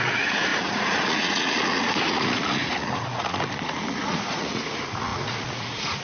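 Hard-boot alpine snowboard carving past on packed snow, its edge scraping in a hiss that swells to a peak about one and a half seconds in and then fades, over a low wavering hum.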